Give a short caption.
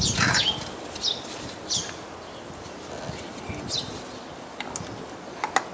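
Small birds chirping over and over, each call a short note sweeping down, with sharp clicks and knocks of a gloved hand handling a spark-plug cap and engine parts.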